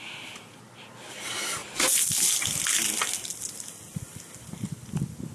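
A hammer-fist strike on a full aluminium soda can bursts it open: one sharp smack just under two seconds in, then about a second of hissing spray as the soda gushes out, dying away with small crackles.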